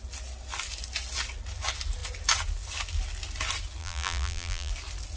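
Heat-resistant plastic bag crinkling in short, irregular crackles as hands squeeze and roll the dough wrapped tightly inside it.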